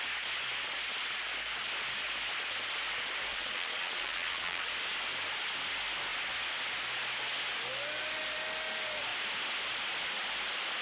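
A mass of tiny baby firework rockets firing off together, making a loud, dense, continuous hiss and crackle. About eight seconds in, a short whistle rises and then holds for about a second.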